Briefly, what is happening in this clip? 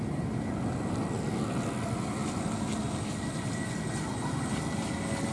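Brushless electric motor of a 1 m RC model cruiser whining steadily as the boat approaches, growing slightly louder.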